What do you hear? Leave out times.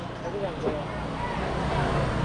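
Busy street ambience.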